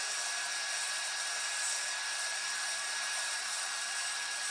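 Sandblasting gun in a blast cabinet: a steady hiss of compressed air and abrasive hitting a rusty sheet-steel toy part, stripping off rust and paint. A thin steady whine runs under the hiss.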